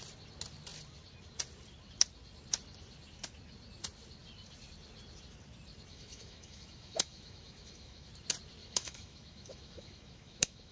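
Outdoor ambience: a steady low rumble with about fifteen sharp, irregularly spaced clicks, the loudest about two, seven and ten seconds in, and a faint high steady tone in the middle and later part.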